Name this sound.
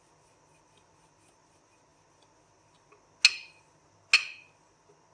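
rolling pin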